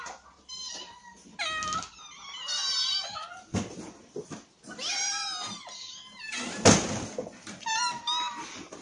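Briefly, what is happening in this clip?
Several cats meowing over and over, their calls overlapping at times.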